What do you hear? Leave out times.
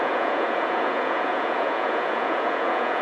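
Steady static hiss from a 2-metre amateur FM transceiver's speaker with the squelch opened. No station is coming back on the frequency.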